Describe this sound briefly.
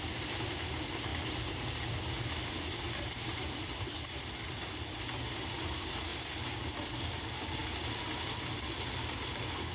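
Track ballast regulator's diesel engine running steadily as its rotary sweeper brush clears leftover ballast stones off the rails: a constant low drone under a broad high hiss, with no distinct knocks or changes.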